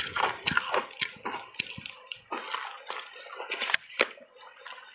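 Crunchy reshaped ice coated in matcha powder being bitten and chewed in big bites: a run of sharp, irregular crunches and cracks, the loudest about four seconds in.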